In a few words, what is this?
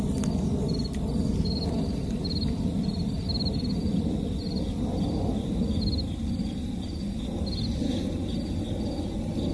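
cricket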